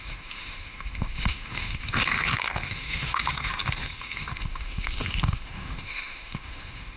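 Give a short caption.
Water splashing and spray from a kiteboard riding across choppy water, with wind buffeting the camera microphone, coming in uneven surges.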